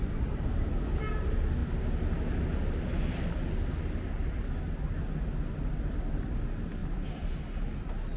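Steady low rumble of city traffic, with a brief hiss about seven and a half seconds in.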